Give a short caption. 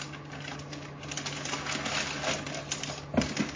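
Clear plastic mushroom grow bags crinkling and rustling as they are pulled apart and opened by gloved hands, with irregular sharp clicks and taps. A steady low hum runs underneath.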